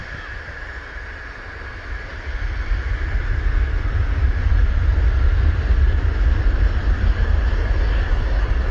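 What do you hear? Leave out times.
Jet engines of a twin-engine airliner running at taxi power as it turns onto the runway.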